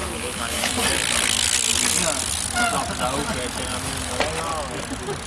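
Mountain bike rolling close past over grass, with a brief hiss of tyres about one and a half seconds in. Indistinct talk from people nearby, a steady low rumble and a couple of sharp clicks run under it.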